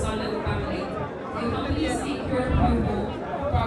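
A woman talking into a microphone, amplified through the hall's sound system, with crowd chatter behind her.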